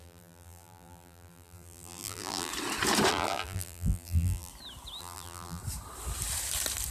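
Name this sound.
rustling grass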